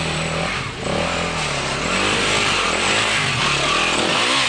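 Dirt bike engines revving close by, their pitch rising and falling unevenly as the throttle is worked over rocky ground; more than one bike is heard at once.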